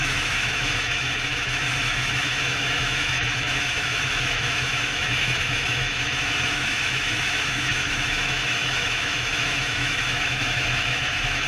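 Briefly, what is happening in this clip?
Steady wind rush and engine drone from a BMW touring motorcycle cruising at highway speed.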